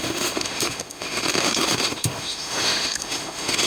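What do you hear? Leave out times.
Rustling and crinkling of a paper envelope and plastic bags being handled and opened, with a few small clicks.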